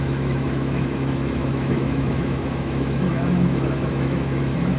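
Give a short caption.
Mercury outboard motor running steadily at cruising speed, pushing the boat across the lake.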